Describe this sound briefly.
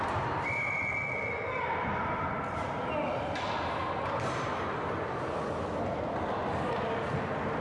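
Ice rink noise at a youth hockey game: spectators shouting and cheering, with thuds of pucks, sticks and players against the boards.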